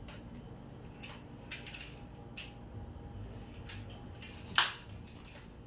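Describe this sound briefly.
Small scattered clicks and taps of hands working cake pops on toothpicks into a styrofoam cone.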